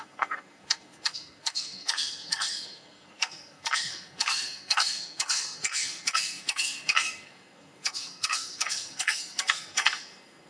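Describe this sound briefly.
Claw hammer striking steel wedges into a steel strainer clamp, the wedges locking woven wire netting between the clamp's two plates.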